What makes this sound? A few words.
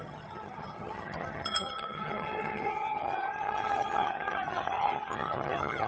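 crowd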